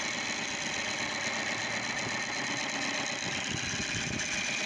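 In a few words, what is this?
outboard motor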